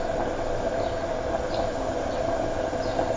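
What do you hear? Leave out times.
Gas stove burner hissing under a pan of curry coming to the boil, with a bubbling sound.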